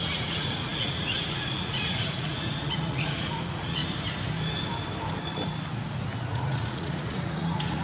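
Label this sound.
birds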